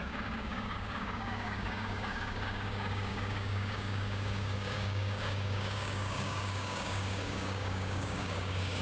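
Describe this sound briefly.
Northern Pacer diesel railbus approaching and running past on the adjacent track.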